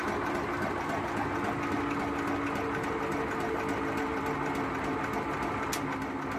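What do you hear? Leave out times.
Witte 10 HP single-cylinder stationary engine running steadily with a fast, even beat.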